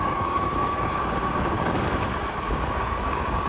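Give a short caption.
Talaria electric dirt bike under way.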